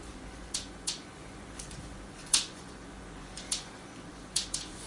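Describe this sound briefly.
A large sheet of slime being stretched and swung through the air gives scattered faint sticky clicks and snaps.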